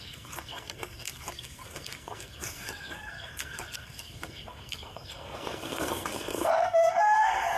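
A rooster crows once, about five and a half seconds in, a call of about two seconds and the loudest sound here. Around it, small clicks and taps of a spoon and fork against a metal tray as noodles are eaten.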